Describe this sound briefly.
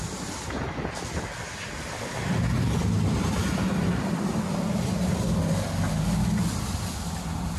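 2014 Chevy Silverado's 5.3-litre V8 running through straight-piped dual exhaust.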